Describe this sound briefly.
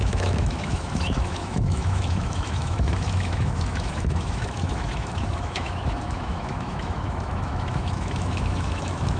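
Footsteps on a submarine's deck over a low steady rumble.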